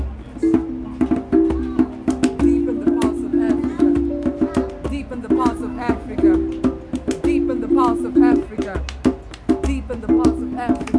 Mufakose, Harare, Zimbabwe - Blackheat jamming in Mufakosi...
We are sitting a long morning under a tree in a garden in Mufakosi township of Harare. You can hear the traffic of one of the main Through-roads just behind the garden-hedge. Blackheat DeShanti is jamming away with her band… children and neighbors drop buy and linger… “Deep in the Pulse of Africa…”